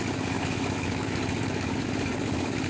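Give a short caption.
A large vertical band sawmill running steadily while it saws a log lengthwise along the carriage. It gives a continuous machine hum with a steady higher tone over it, unbroken throughout.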